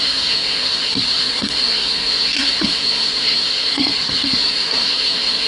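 Irregular light metallic knocks and clicks, a dozen or so in uneven clusters, over a steady high-pitched whine in a railway station.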